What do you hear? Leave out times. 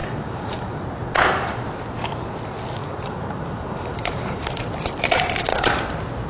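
Wüsthof poultry shears cutting through a raw turkey's ribs alongside the backbone.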